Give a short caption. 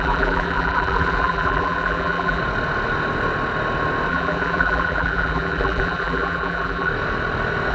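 Go-kart engine running hard on the track, heard from onboard, its pitch rising and falling as the kart speeds up on the straights and slows into corners.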